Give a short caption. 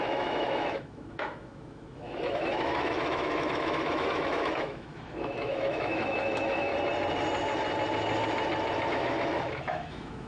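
Singer M1500 electric sewing machine stitching in three runs, its motor speeding up with a rising whir at each restart as the foot pedal is pressed. Short pauses separate the runs, with a click in the first pause.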